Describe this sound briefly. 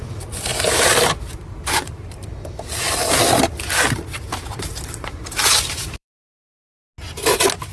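Folding knife blade slicing through corrugated cardboard, stroke after stroke, each cut a short scraping tear.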